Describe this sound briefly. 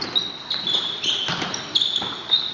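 Basketball bouncing on a gym floor during play.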